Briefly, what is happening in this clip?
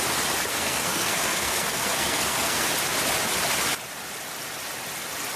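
Steady rushing noise, even across low and high pitches.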